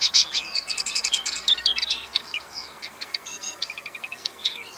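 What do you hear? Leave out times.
Male common linnet singing: long, high-pitched phrases of fast, varied twittering and trills, broken by short pauses between bouts.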